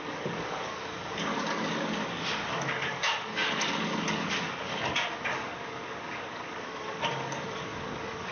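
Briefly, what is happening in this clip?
Hitachi excavator tipping gravel from its bucket into a Scania tipper truck's steel body.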